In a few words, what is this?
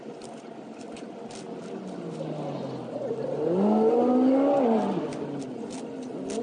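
tortoise eating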